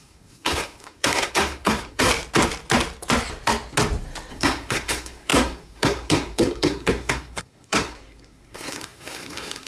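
Wooden rolling pin whacking graham crackers in a plastic zip-top bag on a wooden countertop, crushing them to crumbs: a rapid run of sharp knocks, about three a second, that stops about seven and a half seconds in. After that the pin is rolled over the bag with a fainter rustle.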